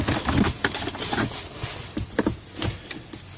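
Scattered light clicks and taps of a red plastic trim-removal tool against the plastic trim of an Audi Q7's centre console as it is pried at.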